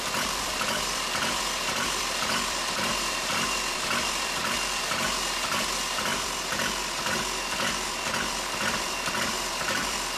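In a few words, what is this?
diesel engine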